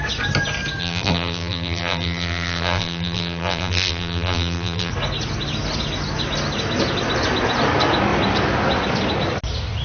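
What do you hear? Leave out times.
Chickens calling over a steady low hum.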